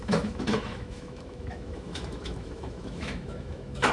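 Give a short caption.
Scattered small clicks and taps as fingers pick excess beeswax off the bottoms of hanging taper candles.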